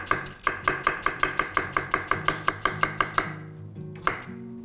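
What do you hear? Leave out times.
Knife finely shredding a head of green cabbage on a wooden cutting board.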